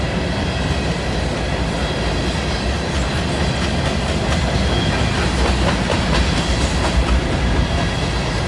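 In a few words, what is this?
freight train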